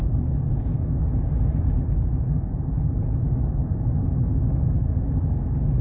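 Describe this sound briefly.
Steady low road rumble heard from inside a moving car's cabin.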